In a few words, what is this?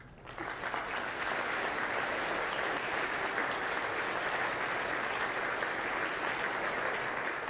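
audience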